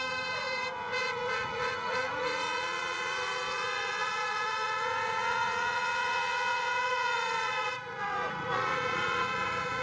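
Several speedway motorcycles' 500 cc single-cylinder engines running together, their pitch rising and falling as the riders rev and ease off.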